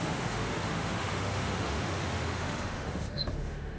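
A steady rushing hiss over a low car-cabin rumble. The hiss drops away about three seconds in, leaving the low rumble of the car, with a brief high blip just after.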